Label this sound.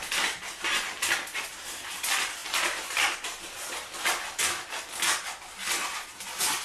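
plastic film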